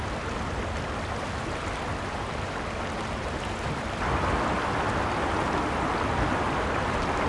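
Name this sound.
river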